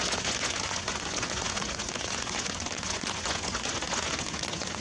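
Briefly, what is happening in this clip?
Steady rain falling on open water: a dense, even hiss of many small drops.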